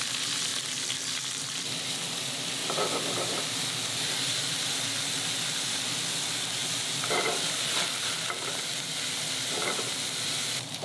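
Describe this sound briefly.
Food sizzling in a hot pan, with a few brief louder scrapes or stirs.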